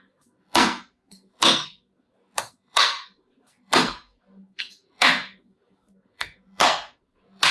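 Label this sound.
magnetic balls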